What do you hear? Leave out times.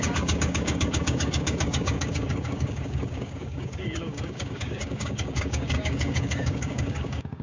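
An engine running steadily for the whole stretch.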